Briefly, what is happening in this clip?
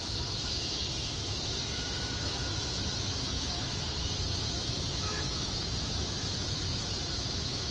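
Thousands of small birds chattering together as they settle to roost in one tree, a continuous dense din, over the steady rumble of city traffic.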